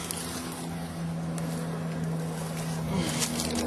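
A steady engine hum from a distant motor, with its pitch shifting slightly about three seconds in, over wind noise on the microphone.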